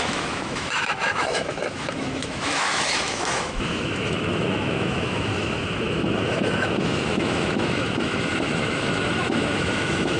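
Aluminium camp cookware knocking and clinking, then a short hiss followed by a steady hiss with light ticks about twice a second as the pots heat on the stove.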